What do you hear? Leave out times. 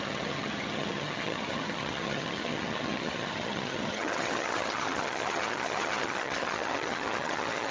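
Flowing stream water, a steady rush.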